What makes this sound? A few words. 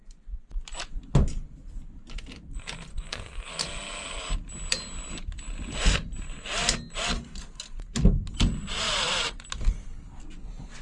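power tool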